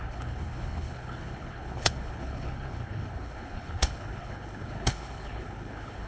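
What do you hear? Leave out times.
Hand blade cutting through stalks of tall grass.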